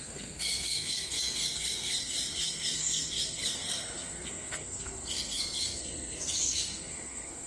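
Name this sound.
bird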